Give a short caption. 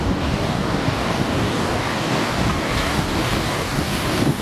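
Heavy storm surf breaking and crashing against rocks, a loud continuous churning roar of white water, with strong wind buffeting the microphone.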